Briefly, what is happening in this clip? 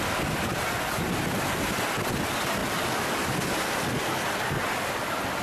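Wind blowing on the microphone over the steady wash of sea surf.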